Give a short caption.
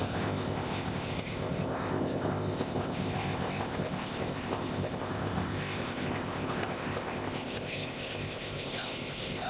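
Wind buffeting the microphone of a phone held out from a moving motorbike, over the steady running of the small motorbike's engine and tyre noise.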